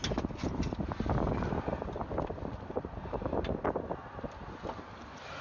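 Clicks and knocks of a gloved hand working plastic wire connectors on a furnace control board, over a low rumble. It dies down near the end.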